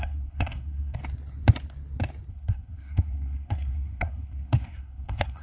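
Repeated sharp blows of a hand tool striking a hollow concrete block, steady at about two a second.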